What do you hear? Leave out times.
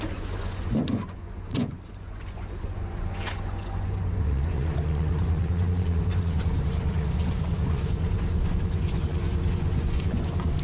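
Pickup truck engine running steadily while towing a drift boat on its trailer up the launch ramp.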